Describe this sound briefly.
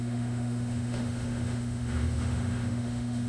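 Electric garage door opener running as it raises the roll-up door, a steady motor hum.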